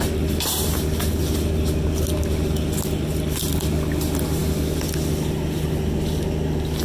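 Scattered light splashes and sloshing of river water as a man wades through it gathering in a cast net, over a steady low hum.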